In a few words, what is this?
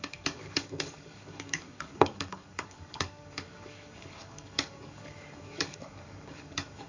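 stirring utensil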